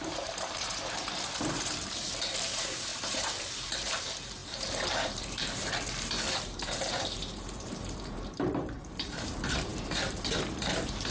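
Beaten eggs sizzling in hot oil in a wok while a metal ladle pushes and breaks them up, with irregular scrapes and clinks of the ladle against the wok.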